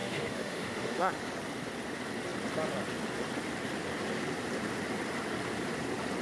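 Water of a shallow stream spilling over a rock ledge in a small waterfall, a steady rush. A few short, high calls break through it now and then.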